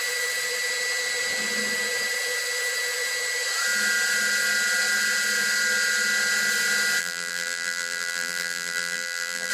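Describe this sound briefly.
Grizzly 3 hp wood lathe running with a steady electric whine.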